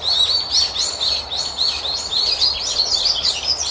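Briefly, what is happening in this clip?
Small songbirds singing in woodland: long, rapid, high trilling and twittering phrases in three spells with short lulls between, over a faint steady hiss.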